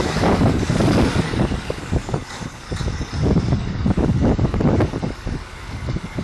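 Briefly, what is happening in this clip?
Heavy oilfield winch truck's diesel engine working the winch under load.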